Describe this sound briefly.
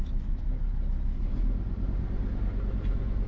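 Jeep Grand Cherokee WJ's 2.7 CRD five-cylinder turbo-diesel running steadily on the move, heard from inside the cabin. The engine is on a test drive with freshly fitted 3D-printed injector seals.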